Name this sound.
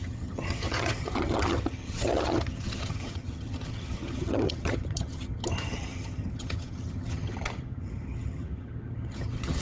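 plastic bag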